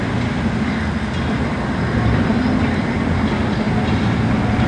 Tidy View Dairy Farm, Freedom, WI, USA - Windstorm at the largest dairy farm in Wisconsin
Over 8000 cows live inside the sheds here at the Tidy View Dairy farm, the largest of many industrial milk factories in Wisconsin, a state rich in protein. Windstorm rattled cages, ventilation turbines... upset the herd, startled birds... The stench of all that manure and fermenting silage is powerful enough miles away. Imagine what the cows inside these sheds have to put up with night and day. This is NOT a free range farm.